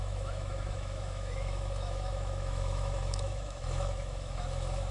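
Diesel engine of a backhoe loader running steadily as the machine drives along, with a brief dip and change in the engine note near the end.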